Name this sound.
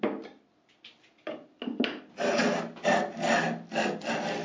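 chisel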